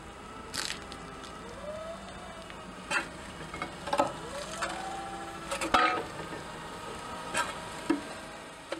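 Forklift running with its engine pitch rising and falling as it rolls onto a 30 mm porcelain paving slab, with about six sharp cracks and snaps as the wheel loads the slab. The sound cuts off abruptly near the end.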